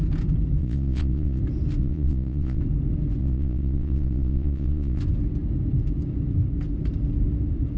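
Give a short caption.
Airliner cabin noise during the landing roll.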